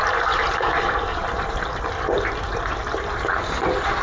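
Raw chicken legs just put into hot oil in a disco (plow-disc pan), frying with a steady sizzle and a few scattered pops and crackles.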